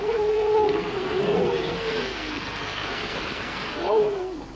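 Seals calling: one long wavering wail of over two seconds, then a shorter call that rises and falls about four seconds in.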